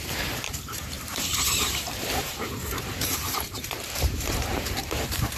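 Dogs panting on a walk, with a few scattered sharp clicks and rustles of paws on dry leaves and gravel.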